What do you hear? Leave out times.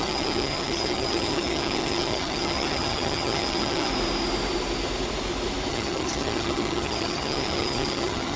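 Diamond HK36 Super Dimona motor glider's piston engine and propeller running steadily at a constant note, with a thin high whine that comes and goes.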